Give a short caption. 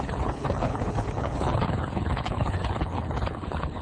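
Motorcycle engine running under way.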